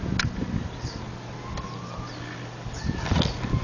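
Rustling and a few soft knocks from handling a handheld camera, near the start and again about three seconds in, over a faint steady low hum, with a few faint high chirps like birds.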